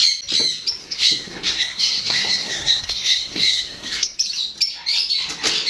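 A flock of small pet birds, lovebirds among them, chattering and squawking continuously in a dense overlapping mix of high chirps and harsh calls.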